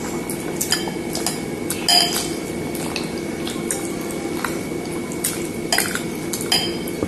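Fingers working milk-soaked bread in a glass bowl, giving faint, scattered clicks and clinks against the glass. The loudest comes about two seconds in.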